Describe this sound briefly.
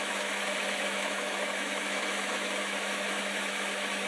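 Boxford lathe running steadily, spinning an end mill in its chuck to mill a flat into the steel tool post.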